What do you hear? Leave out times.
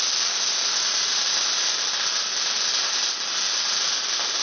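MIG welder arc welding a steel reinforcement brace onto a Land Rover axle casing.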